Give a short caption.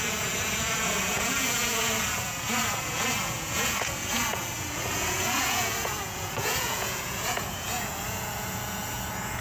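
Quadcopter drone (MJX Bugs 2W) buzzing as it descends to land, the pitch of its propeller whine sliding up and down as the throttle changes. A few light clicks sound over it.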